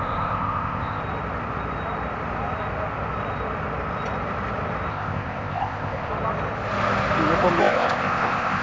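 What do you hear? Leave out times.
Steady drone of idling emergency vehicles, with faint voices in the background.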